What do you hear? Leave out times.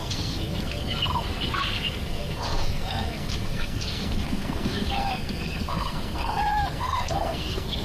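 Chickens clucking, with small birds chirping throughout.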